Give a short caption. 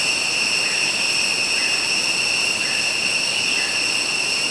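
Steady high-pitched drone of rainforest insects, several pitches held at once.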